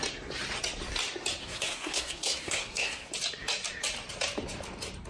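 Boxer puppy gnawing on a chew bone: an irregular run of sharp clicks and crunches from its teeth, several a second.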